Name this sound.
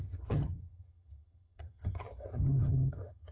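car door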